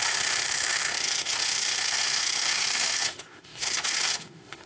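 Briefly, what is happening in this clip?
Hand backsaw cutting into a board along a knife line for the shoulder of a rabbet: a steady rasping from long saw strokes.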